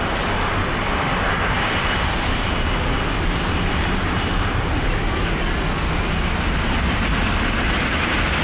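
Jet engines of a departing Airbus A330-200 at climb power, a steady distant rumble and roar as the airliner climbs away.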